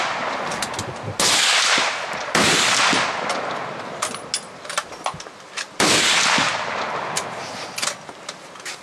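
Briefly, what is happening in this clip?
Centrefire hunting rifles firing on a covered shooting range: about seven loud shots at uneven intervals from several shooters, each with a ringing echo under the roof, and small clicks between the shots.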